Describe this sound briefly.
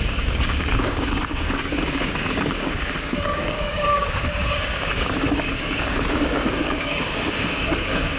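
Mountain bike riding down a dirt trail: tyres rolling over dirt, roots and leaves, with the chain and frame rattling and wind rumbling on the microphone.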